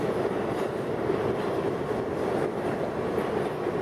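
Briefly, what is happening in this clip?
New York City Subway train running past in an underground station: a loud, steady rumble of steel wheels on the rails.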